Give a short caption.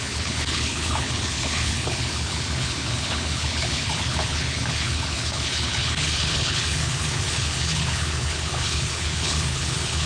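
Chicken and chili paste sizzling in a frying pan as a spatula stirs and scrapes through it.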